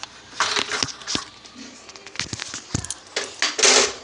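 Aluminium pressure cooker lid being fitted and closed: a series of light metal clicks and knocks, with a louder, longer scrape near the end.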